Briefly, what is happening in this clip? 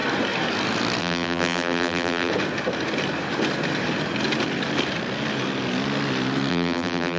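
Dirt bike engine revving up and down under riding load, over a steady rushing noise.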